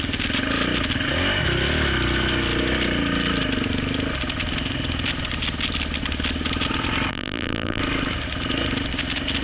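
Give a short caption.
Off-road vehicle engine running at low trail speed, its pitch rising and falling with the throttle, with occasional knocks and clatter from the machine over rough ground.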